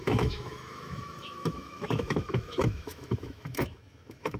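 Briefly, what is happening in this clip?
Nissan Navara's plastic glove box being refitted and pushed shut.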